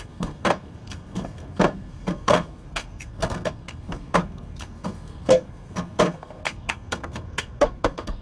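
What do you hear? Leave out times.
Cups tapped, slapped and knocked on a tabletop in the cup-game rhythm.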